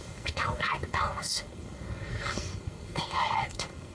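A person whispering a few short words, faintly, in several brief phrases.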